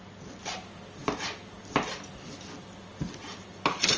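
Large kitchen knife chopping cooked turkey meat on a chopping board: about seven sharp knocks of the blade striking the board, irregularly spaced.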